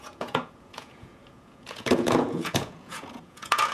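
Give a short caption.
Small gouache paint tubes being handled and set down on a table: a run of light clicks and knocks.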